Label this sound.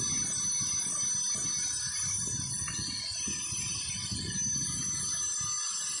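angle grinder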